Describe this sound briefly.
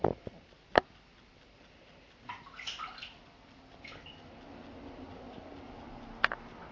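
Kitten pawing and paddling in shallow bathwater in a bathtub.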